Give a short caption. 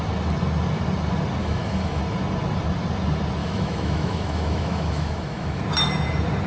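Occasional sharp clinks of utensils and bowls against a stainless steel pot of water as ingredients go in, over a steady low hum.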